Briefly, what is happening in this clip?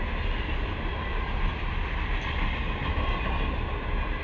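Norfolk Southern mixed freight train's cars (boxcars, covered hoppers, a tank car and centerbeam flatcars) rolling past close by: a steady, loud rumble of steel wheels on the rails.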